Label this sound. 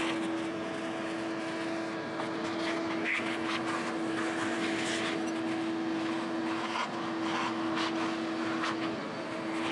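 shop vacuum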